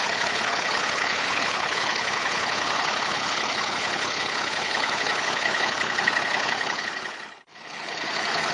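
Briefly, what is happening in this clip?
Small engines of 6x6 amphibious ATVs running steadily as the machines work through swamp mud and river water.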